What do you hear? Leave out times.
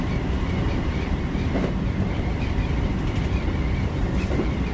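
Keikyu New 1000 series electric train with Mitsubishi IGBT inverter drive running at speed: a steady rumble of wheels on rail, with a few clicks over rail joints.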